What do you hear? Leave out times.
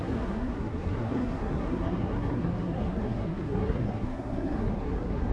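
Wind rushing over the microphone of a motorcycle ridden hard on a loose dirt road, mixed with the 2022 Triumph Tiger 1200 Rally's three-cylinder engine running under load. A loud, steady rush with no clear pitch.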